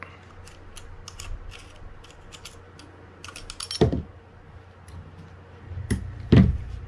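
Light metal clicks and taps of tweezers working at a Shimano Baitrunner 6500B spinning reel's rotor and handling small metal parts, with a few louder knocks about three and a half seconds in and near the end.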